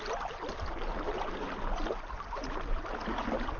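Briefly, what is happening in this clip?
Trout stream water running and gurgling steadily, with a low rumble underneath.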